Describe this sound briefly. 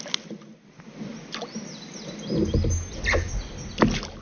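Outdoor river ambience with a few short bird chirps.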